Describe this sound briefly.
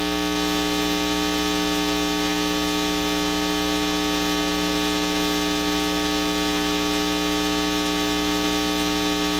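Steady electrical mains hum with a buzzing stack of overtones, picked up through the meeting's microphone and sound system, holding level with nothing else standing out.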